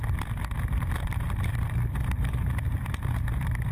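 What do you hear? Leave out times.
ATV engine running under load as the quad rides a rough dirt trail, heard loud and close from on board: a steady low engine note with noise over it.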